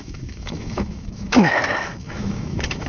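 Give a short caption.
Mountain bike riding over a dirt trail covered in dry leaves, with tyres crackling through the leaves and the chain and frame rattling in quick clicks.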